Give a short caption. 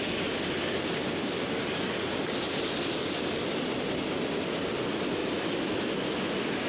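Steady rushing of turbulent river water churning below a dam spillway, an even wash of noise with no break.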